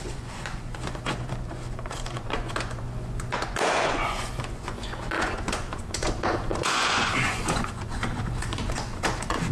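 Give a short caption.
Plastic door sill trim strip on a BMW E46 M3 being pulled up by hand, its retaining clips clicking and snapping loose one after another along its length.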